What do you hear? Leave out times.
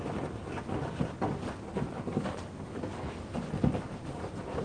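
Hands shaping bread dough into loaves and setting them into greased bread pans on a wooden counter.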